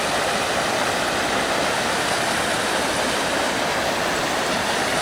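Floodwater from a creek over its banks rushing across a lawn, a steady, even rush with no breaks.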